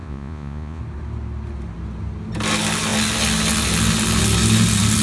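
Handheld cordless power tool running on a brake caliper bracket bolt to undo it, a low steady hum at first, turning suddenly into a much louder, harsher noise about two and a half seconds in.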